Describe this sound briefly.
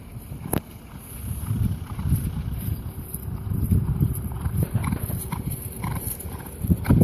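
Hoofbeats of a Polish Arabian horse cantering on grass under a rider, a run of repeated knocks over low rumbling.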